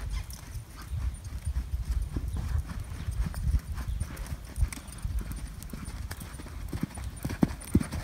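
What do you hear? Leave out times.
Hoofbeats of a ridden horse cantering on sand arena footing, growing louder and fainter as it circles past.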